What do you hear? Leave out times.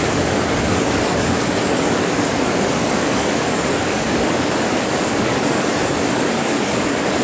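Steady monsoon rain, a dense even hiss without breaks, with a thin high steady tone over it.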